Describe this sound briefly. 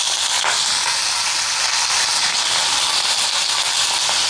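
Soaked, drained rice frying in hot ghee in a non-stick pan.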